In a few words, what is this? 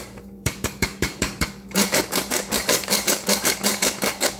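flour sifter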